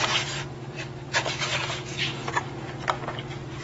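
Light rubbing and small scattered clicks of a plastic phone case and its clear plastic packaging tray being handled, over a faint steady hum.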